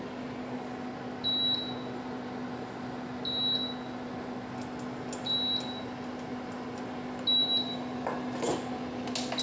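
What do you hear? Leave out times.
An appliance's fan hums steadily.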